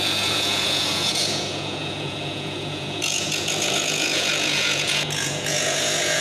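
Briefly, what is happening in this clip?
Dental lathe running with a grinding stone on its chuck, cutting away excess acrylic from a pink denture base. A steady motor hum sits under a gritty grinding noise that grows and fades as the acrylic is pressed to the stone.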